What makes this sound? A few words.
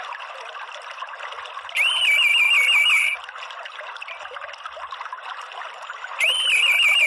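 thrush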